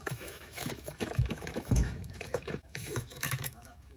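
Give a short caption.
Plastic bottles and jugs of cleaning liquid handled with gloved hands on a workbench: an irregular run of knocks and crinkling plastic.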